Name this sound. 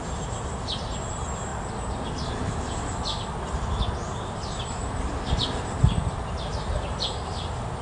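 japanese tit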